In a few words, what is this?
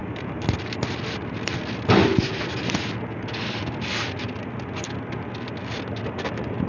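ceiling fan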